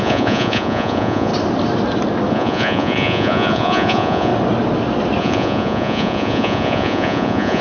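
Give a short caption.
Steady hum of an indoor ice arena with the hiss and scrape of short-track speed skate blades on the ice.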